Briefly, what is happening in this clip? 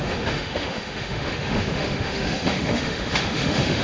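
Two passenger trains crossing on adjacent tracks, heard from the doorway of one of them. There is a steady, loud wheel rumble and rail-joint clickety-clack, with the other train's coaches rushing past close by.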